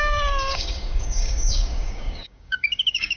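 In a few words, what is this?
cat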